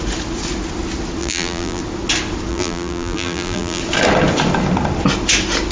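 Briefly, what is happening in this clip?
African grey parrot moving about in its cage among paper and wooden blocks.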